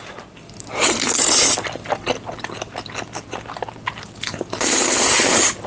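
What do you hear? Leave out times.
Close-up mouth sounds of eating spicy instant noodles with melted cheese and corn.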